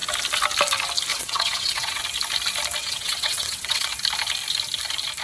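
Hot frying oil in a wok crackling as a whole fried fish is lifted out, oil streaming and dripping off it back into the pan, with a light knock about half a second in.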